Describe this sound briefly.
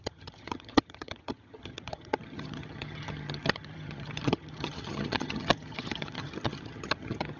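Footsteps crunching on loose gravel, an irregular run of sharp clicks and crunches.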